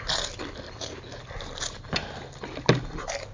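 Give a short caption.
People eating from plates with their mouths alone, no hands: scattered crunching, chewing and biting noises.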